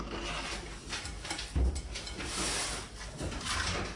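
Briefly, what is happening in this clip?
Kitchen handling sounds.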